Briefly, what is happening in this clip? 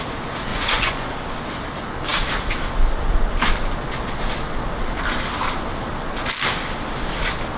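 A pull saw cutting into a banana plant's soft, wet trunk, with dry leaves rustling and crackling.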